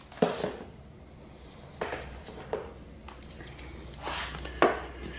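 Turn signal switch parts and a chrome metal stock being handled and set down on a wooden workbench: several separate knocks and clinks, the loudest near the start and near the end, over a faint low hum.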